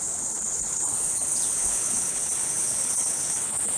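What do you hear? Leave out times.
A chorus of insects, typical of summer cicadas, buzzing steadily in a high band.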